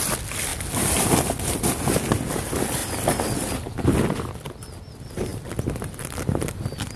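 Rustling and crinkling of a waterproof dry bag's coated fabric as camping gear is stuffed into it, dense at first and then thinning to scattered rustles as the roll-top is folded over.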